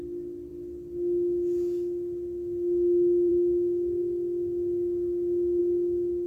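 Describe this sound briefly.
A tall metal-column sound instrument, its thin metal rods stroked by hand, sounding one steady, pure, ringing tone.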